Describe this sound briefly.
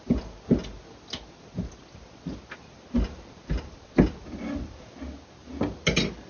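Irregular light clicks and knocks from kitchen utensils being handled: a knife, a plastic cutting board and a stainless steel tray moved around on a stainless counter while raw chicken breast is prepared.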